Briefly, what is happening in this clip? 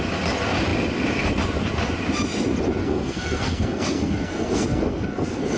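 Ichibata Electric Railway electric train passing over a level crossing close by, its wheels clacking over the rail joints, while the crossing alarm rings with the barriers down.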